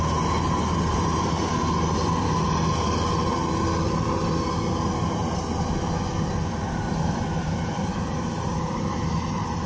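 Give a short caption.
Kubota DC-93 combine harvester's diesel engine and threshing gear running steadily under load as it harvests rice, growing slightly fainter as it pulls away.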